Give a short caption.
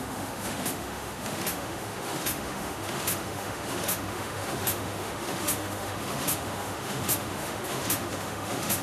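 Plastic curved chicken-bag making machine running.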